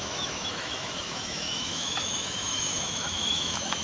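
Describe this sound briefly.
Battery-powered coaxial RC helicopter's motors and rotors whining steadily in flight, the high pitch drifting up and down as the throttle changes.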